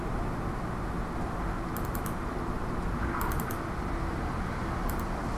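Computer mouse clicking faintly in four quick groups of double-clicks, spaced a second or two apart, over low room noise.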